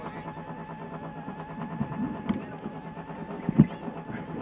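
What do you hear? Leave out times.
Rally car engine idling steadily, heard from inside the cabin.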